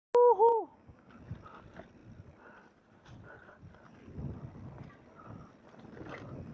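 Mountain bike rolling fast down a dirt singletrack: tyre noise, rattling of the bike and wind on the microphone, growing louder near the end. The sound cuts in abruptly about half a second in with a short voice-like call that dips in pitch, the loudest moment.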